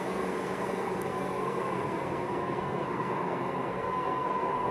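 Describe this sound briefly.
DB Class 364 (V 60) diesel shunting locomotive idling steadily on a slowly turning railway turntable, with a steady high-pitched whine over the engine hum.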